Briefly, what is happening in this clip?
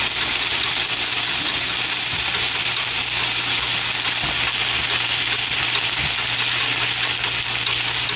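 Buckboard bacon frying in a cast iron skillet.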